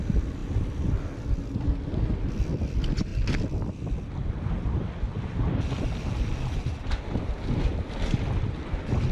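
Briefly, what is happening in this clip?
Wind buffeting a handlebar-mounted action camera's microphone on a moving mountain bike. It makes a loud, steady rumble, with frequent knocks and rattles from the bike as it rolls over bumps.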